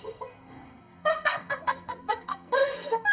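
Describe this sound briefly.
Two girls laughing hard.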